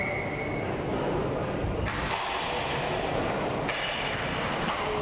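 Rink noise during an inline roller hockey game, with one steady whistle blast that stops about half a second in.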